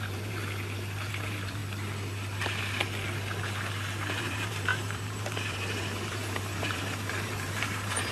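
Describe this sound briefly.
G scale model electric railcar running on garden track.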